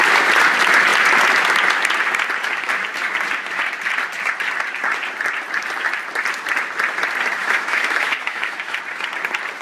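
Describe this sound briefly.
Audience applauding.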